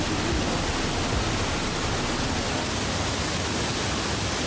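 Waterfall rushing, a loud, steady wash of falling water with no change.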